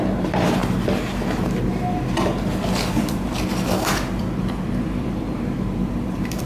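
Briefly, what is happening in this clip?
Product packaging being opened and handled: a paper box pulled open and a fabric wrap taken off a plastic phone mount, making irregular rustles, crinkles and clicks.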